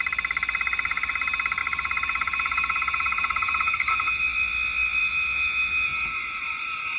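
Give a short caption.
Damaged Kalok KL-320 MFM hard drive running open, its spindle whining as the platters come up to speed.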